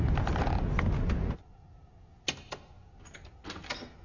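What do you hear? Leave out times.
Footsteps on wooden porch steps over a steady background hiss. After a sudden drop to a quiet room come sharp clicks of a lock and latch, and a loud thunk as the front door opens.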